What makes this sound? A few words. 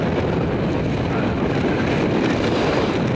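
wind noise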